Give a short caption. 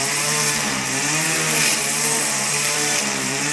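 Petrol string trimmer running as it cuts grass, the engine pitch wavering up and down as it is throttled and loaded.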